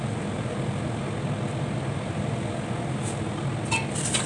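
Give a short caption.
Chunks of meat sizzling and bubbling in their own liquid in a stainless steel pan, over a steady low hum.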